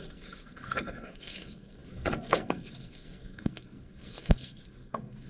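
Slit rubber hose being worked by gloved hands over a sealant-coated oil pipe, a second sleeve to stop a leak: soft rubbing and scuffing with a few light clicks, the sharpest about two-thirds of the way through.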